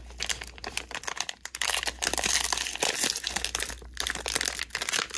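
Plastic wrapper of a 2023 Panini Prizm football 15-card value pack crinkling and crackling as gloved hands handle it and work it open. The crackling grows denser and louder about two seconds in.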